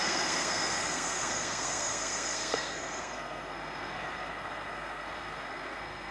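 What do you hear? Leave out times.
British Rail Class 58 diesel-electric locomotive running as it pulls away, its engine noise easing off slightly as it recedes.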